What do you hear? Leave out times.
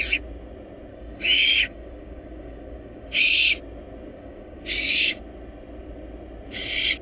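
Barn owl nestling begging calls.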